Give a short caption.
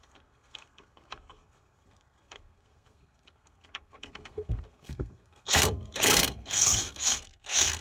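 Cordless impact wrench hammering out the two 17 mm bolts that hold a brake caliper bracket.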